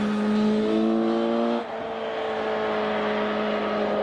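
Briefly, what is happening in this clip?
Suzuki GSX-S750's inline-four engine under way, revving up and down as the bike is ridden hard through bends. Its pitch rises and sags with the throttle.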